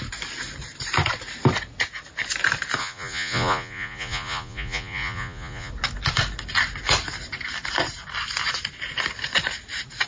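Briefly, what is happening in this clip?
Clear plastic photocard sleeves crinkling and rustling as photocards are slid into them, with scattered small clicks and taps of card on plastic.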